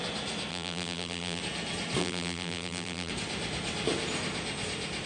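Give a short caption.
Spiral paper tube core making machine running: a steady mechanical hum and whir.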